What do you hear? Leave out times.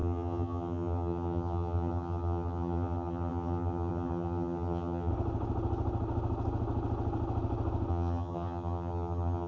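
Motorcycle engine running at a steady idle.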